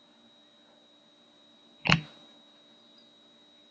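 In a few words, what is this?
battery connector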